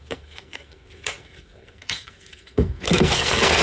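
A few small clicks of plastic phone parts being handled. Then, nearly three seconds in, loud rustling and crinkling of crumpled newspaper packing as a hand rummages through it.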